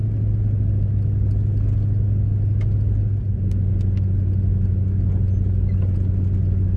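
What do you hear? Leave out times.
Pickup truck heard from inside the cab while driving.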